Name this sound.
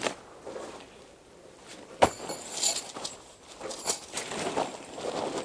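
tent fabric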